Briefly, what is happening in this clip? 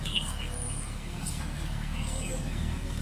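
Free-range chickens clucking around the coop.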